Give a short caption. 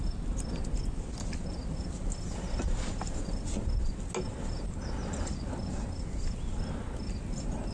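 Insects chirping steadily in a high, regular pulse, with scattered light clicks and taps of crockery and spoons during a meal.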